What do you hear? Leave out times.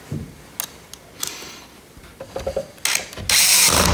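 Cordless drill driving screws into pre-drilled pocket holes in wood.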